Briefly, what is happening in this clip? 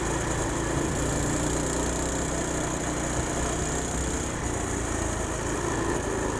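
Go-kart's small single-cylinder petrol engine running under load, driving through a torque converter.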